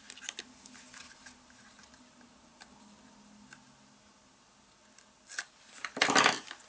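Hands handling and folding thin card stock, with faint rustles and small clicks, then a short, sharp paper rasp about six seconds in.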